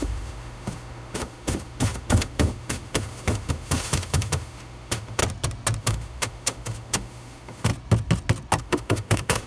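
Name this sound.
knocking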